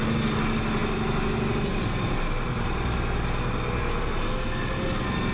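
John Deere 4450's turbocharged six-cylinder diesel engine running as the tractor is driven, heard from inside the cab. The engine note shifts about two seconds in.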